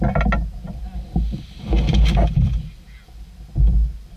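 Outrigger fishing boat being pushed and handled on the beach: three bouts of knocking and scraping from its hull and bamboo outrigger frame.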